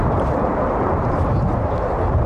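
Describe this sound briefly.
Boeing F/A-18C Hornet fighter jet flying overhead, its twin F404 turbofan engines making a loud, continuous jet roar. The noise swells and fades in waves as the aircraft manoeuvres.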